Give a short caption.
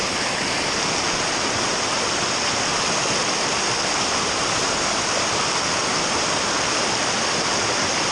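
Fast creek water rushing over rock ledges and riffles.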